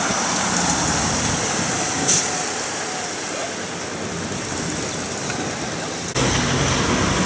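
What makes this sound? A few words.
ambulance siren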